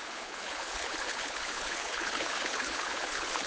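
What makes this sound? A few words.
river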